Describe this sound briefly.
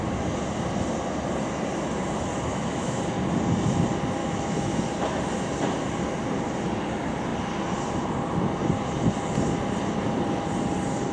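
Embraer ERJ-145 regional jet's twin rear-mounted Rolls-Royce AE3007 turbofans, spooling up to takeoff power for the takeoff roll and climb-out.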